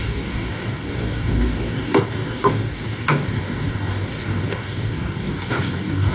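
Shrimp, squash and string beans in coconut milk simmering and sizzling gently in a wok while a plastic spatula stirs them. Three sharp clicks of the spatula against the wok near the middle.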